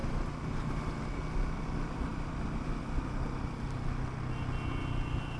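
Royal Enfield Himalayan 450's single-cylinder engine running at a steady cruise, under a constant rush of wind and road noise.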